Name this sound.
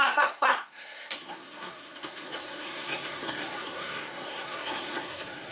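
model locomotive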